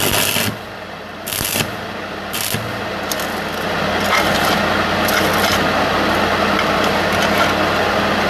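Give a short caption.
Metal rattling and clanking in short, irregular bursts from the steel roller chain and sprocket drive of a homemade drill stand being worked by hand.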